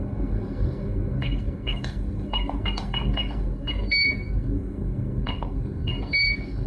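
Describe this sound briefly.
Soca ST-660S access-control keypad beeping as its keys are pressed while a mode-change command is keyed in.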